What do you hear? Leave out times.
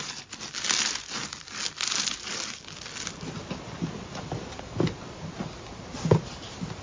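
Hands squeezing and stretching crunchy, bead-textured slime, giving a dense run of crackles and pops.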